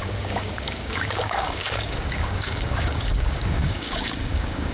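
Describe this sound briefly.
Shallow stream trickling over stones, with splashing and sloshing as vegetables are washed by hand in the water.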